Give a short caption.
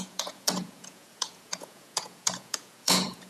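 Computer keyboard typing: soft, irregular keystrokes as code is entered.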